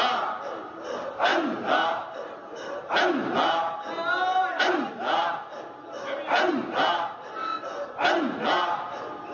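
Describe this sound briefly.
Sufi dhikr chanting: a gathering of men, led by one voice on a microphone, calling out a short devotional phrase in unison in a steady rhythm.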